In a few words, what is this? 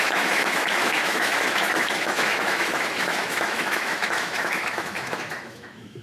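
applause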